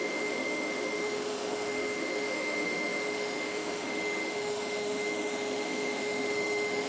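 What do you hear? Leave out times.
Upright carpet cleaner running steadily as it is pushed across a woven rug, its motor giving a continuous hum with a steady high whine over it.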